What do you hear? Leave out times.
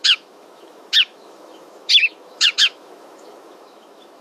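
House sparrow chirping.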